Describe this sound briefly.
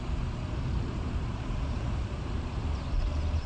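Steady low rumble of outdoor background noise.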